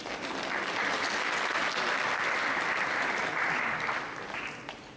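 Audience applauding, building up in the first second, strongest through the middle and dying away about five seconds in.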